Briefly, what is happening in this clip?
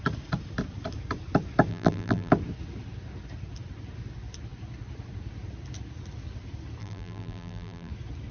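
Butt of a knife handle pounding coarse salt and chili in a ceramic bowl.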